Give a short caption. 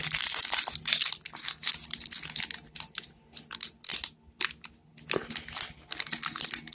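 Foil wrapper of a Panini Mosaic football card pack being torn open and crinkled by hand.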